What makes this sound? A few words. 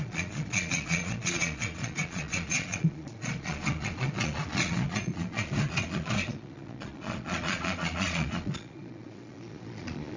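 saw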